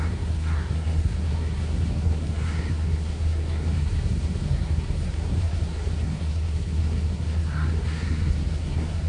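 A bird gives short, harsh calls: two about half a second in, one about two and a half seconds in, and two more near the end, over a steady low rumble.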